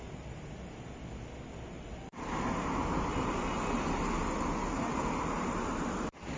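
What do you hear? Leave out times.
Steady city traffic noise.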